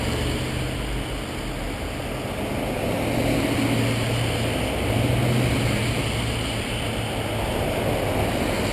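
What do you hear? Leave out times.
A line of police vehicles in a procession driving past one after another.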